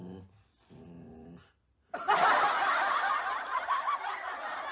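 Two short low husky growls, then a loud burst of laughter lasting about three seconds.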